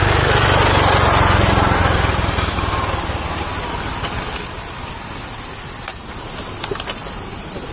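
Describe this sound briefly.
Steady high-pitched drone of insects.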